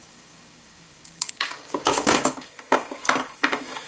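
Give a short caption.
Wire cutters snipping and clicking as the ends are cut off an R/C ESC's leads, with handling of the tool and wires.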